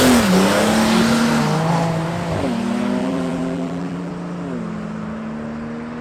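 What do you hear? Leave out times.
Two twin-turbo 3.0-litre BMW straight-sixes, a petrol E92 coupe and a 635d diesel, launching hard in a drag race.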